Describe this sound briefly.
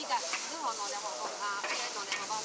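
Char kuey teow stir-frying in a large wok over high heat: the noodles sizzle steadily while a metal spatula scrapes and clacks against the wok many times.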